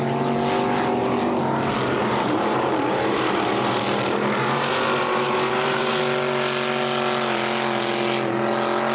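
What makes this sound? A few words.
motorboat engine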